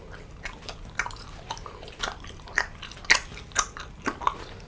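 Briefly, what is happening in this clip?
A person chewing a wad of Hubba Bubba bubble gum with the mouth close to the microphone.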